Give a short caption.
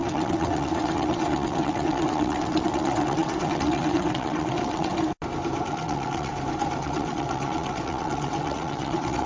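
Small single-cylinder oscillating (wobbler) model steam engine running steadily on steam from a little methylated-spirits-fired boiler, a fast, even chuffing clatter.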